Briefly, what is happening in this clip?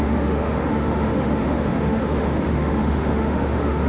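2016 Bard 3-ton wall-hung heat pump running steadily in heat mode, its compressor and outdoor fan giving a constant low hum under a rush of air. Faint higher tones waver slowly up and down.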